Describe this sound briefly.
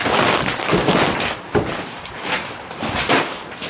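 Irregular knocks, bumps and rustling: handling noise from a phone camera being carried and jostled, with objects knocked about.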